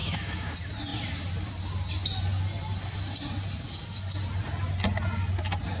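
High-pitched chirring of wildlife in the trees, with short breaks, stopping about four seconds in. A few sharp clicks follow over a steady low hum.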